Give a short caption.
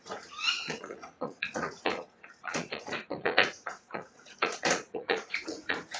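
Sulphur-crested cockatoos gnawing the wooden verandah rail with their beaks: a rapid, irregular run of cracks and crunches as they splinter the timber.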